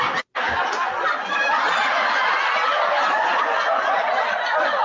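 An audience laughing, many voices at once. It cuts in abruptly about half a second in, after a brief silent gap, and carries on steadily.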